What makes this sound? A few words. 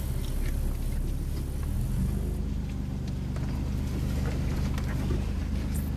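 vehicle engine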